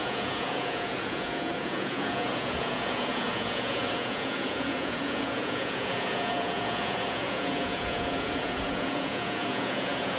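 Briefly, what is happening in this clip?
Dyson ball upright vacuum cleaner running steadily while pushed over carpet, with a faint whine that comes and goes.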